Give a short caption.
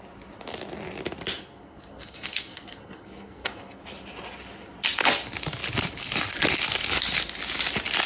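Packaging on a smartphone box being torn open.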